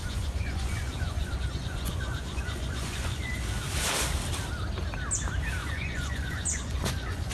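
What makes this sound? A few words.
birds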